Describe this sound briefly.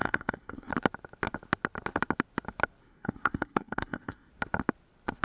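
Handling noise on a hand-held camera's microphone.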